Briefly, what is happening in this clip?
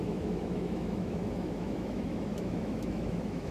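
Dash 8 Q300 turboprop engines and propellers heard from inside the cockpit during touchdown and landing rollout.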